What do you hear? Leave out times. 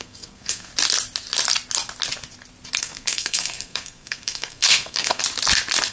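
Foil booster-pack wrapper crinkling and tearing as it is opened by hand.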